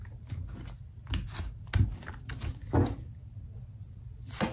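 Tarot cards being shuffled and handled against a tabletop: irregular short taps and flicks, with the loudest knock about three seconds in and a couple more near the end.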